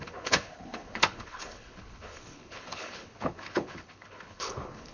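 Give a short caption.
Hands laying self-stick vinyl floor tiles in a small foil-lined box: the backing paper rustles as it is peeled and handled.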